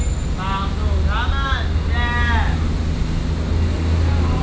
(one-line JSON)
{"title": "Sec., Wenhua Rd., Banqiao Dist., New Taipei City - Walking on the road", "date": "2015-07-29 15:27:00", "description": "Various shops, Footsteps and Traffic Sound", "latitude": "25.02", "longitude": "121.47", "altitude": "13", "timezone": "Asia/Taipei"}